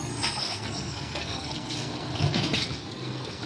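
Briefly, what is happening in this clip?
Diesel engine of an automated side-loader garbage truck idling, with clanks and clatter as its mechanical arm grabs, lifts and sets down plastic garbage carts, and a hiss of air brakes.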